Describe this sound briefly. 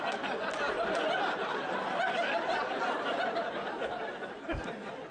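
Comedy club audience laughing after a punchline.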